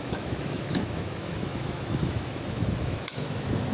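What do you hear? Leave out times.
A few light clicks from the plastic handle of a hot-air rework gun being handled over steady background noise.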